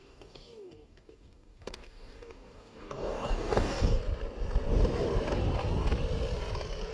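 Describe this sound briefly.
Skateboard wheels rolling on the concrete of a skatepark bowl.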